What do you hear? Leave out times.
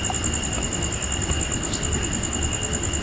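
A steady, rapidly pulsing high-pitched trill with a fainter steady high tone below it, over a low hum.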